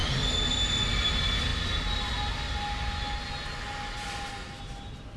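London Underground train moving alongside the platform: a loud running noise with a high whine and a lower held tone, slowly fading over the last few seconds as it pulls away.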